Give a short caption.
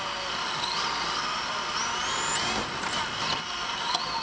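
Team Associated TC5 1/10 electric touring car's motor and gear train whining, the pitch rising and falling again and again as the car accelerates on the straights and slows into the corners.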